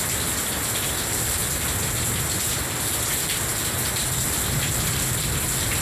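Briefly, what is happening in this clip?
Heavy rain falling steadily, a constant hiss with many separate drop hits on nearby surfaces.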